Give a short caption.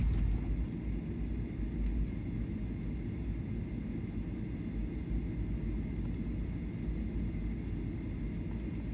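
Cabin noise inside a Boeing 737-800 while it taxis: the CFM56 engines at low power and the rolling gear make a steady low rumble.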